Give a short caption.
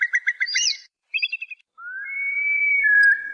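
Recorded call of the gajahan, a curlew, played as a hunting lure.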